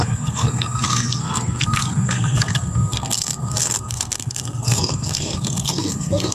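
Crisp, irregular crunching and crackling of puffed beef chicharon being bitten and chewed, over a steady low hum.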